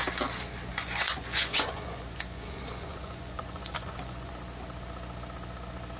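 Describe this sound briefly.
Scissors snipping a small paper label.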